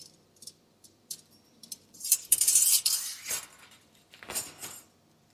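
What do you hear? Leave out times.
Scattered clicks, light clinks and knocks from the roof tent's metal tensioning rods being handled and stowed.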